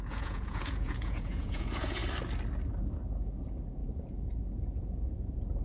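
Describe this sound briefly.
Steady low rumble of a car interior.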